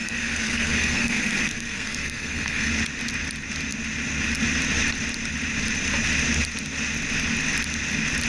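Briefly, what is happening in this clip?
Subaru Impreza flat-four driving at speed on a soaking wet road: steady engine and road noise with a loud hiss of tyre spray and rain.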